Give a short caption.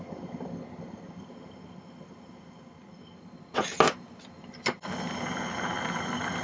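Jeweller's soldering torch flame hissing while hard silver solder is sweated onto a small sterling ring.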